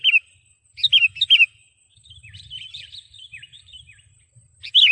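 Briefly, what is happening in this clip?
Sooty-headed bulbul (kutilang) decoy bird calling.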